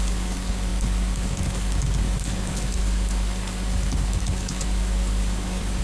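Computer keyboard being typed on: irregular, separate key clicks, over a steady low hum.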